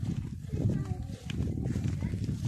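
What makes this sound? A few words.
footsteps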